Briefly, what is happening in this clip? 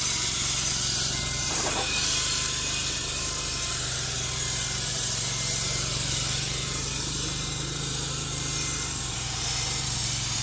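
Forklift engine running steadily with a low hum and a high hiss.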